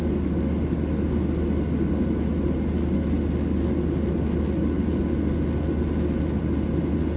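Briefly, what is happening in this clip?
Steady cabin drone of a Boeing 737 airliner in flight: a low engine and airflow rumble with a few faint steady hums above it.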